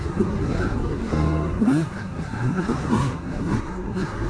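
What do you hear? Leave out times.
Yamaha YZ250F dirt bike's single-cylinder four-stroke engine revving up and down as the bike pulls away along a dirt trail.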